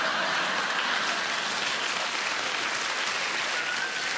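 Live audience applauding steadily in response to a comedian's punchline.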